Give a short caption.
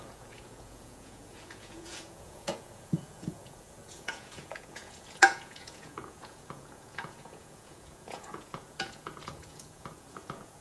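Scattered clinks and knocks of a utensil against a metal cooking pot as potatoes go in.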